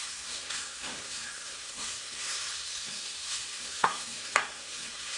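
Wooden spatula stirring and scraping a dry taro and crushed-coconut mixture in a nonstick frying pan over the flame, with a light steady sizzle underneath. Two sharp knocks about four seconds in.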